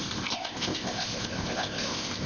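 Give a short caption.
Beaten egg sizzling steadily on a hot flat griddle as it is poured and spread.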